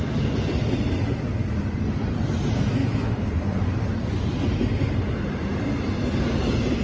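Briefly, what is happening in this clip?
Norfolk Southern freight train's double-stack intermodal well cars rolling past close by: a steady, loud rumble of steel wheels on rail.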